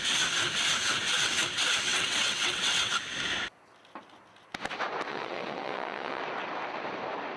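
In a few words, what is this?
rocket launcher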